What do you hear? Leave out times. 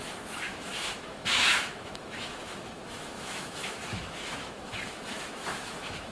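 Hands working yeast dough for pirozhki: soft rubbing and rustling with scattered light taps.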